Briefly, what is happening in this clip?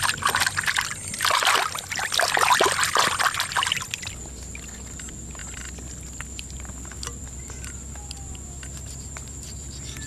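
Water poured and sloshed in several irregular bursts.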